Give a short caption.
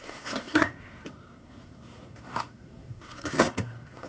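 Corrugated cardboard packing and tubes being lifted and slid out of a cardboard shipping box: a run of scraping and rustling with a few knocks.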